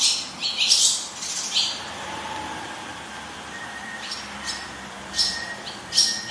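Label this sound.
barn swallow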